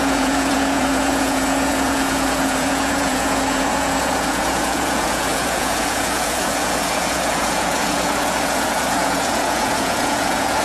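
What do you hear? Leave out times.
Tractor engine working steadily as it drives a single-wheel rotary ditcher, its spinning cutter wheel churning through the ditch bank and flinging out soil and grass in a continuous mechanical din.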